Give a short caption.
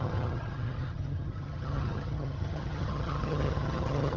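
Motorcycle riding slowly along a rough, stony dirt trail: a steady low engine rumble, with a few faint knocks as the bike jolts over the stones.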